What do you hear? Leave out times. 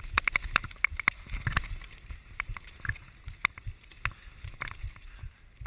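Mountain bike rattling down a rough dirt trail at speed: a steady run of clanks and knocks from the chain and frame over bumps, over tyre noise on dirt and wind rumbling on the microphone.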